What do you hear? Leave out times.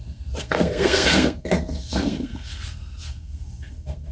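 Handling noises at a workbench.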